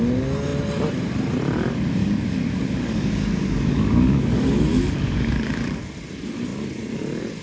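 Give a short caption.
Motorcycle engine repeatedly accelerating and easing off, its pitch climbing in a series of short rises and dropping back.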